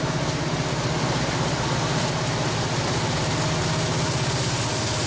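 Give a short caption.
Freight train passing close below.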